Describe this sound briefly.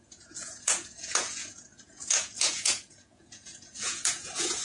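Back cover of an Infinix Hot 4 Pro smartphone being pried off by fingernail: irregular sharp clicks as the cover's snap-in clips pop loose one after another, with scratching of nail on the cover's edge between them.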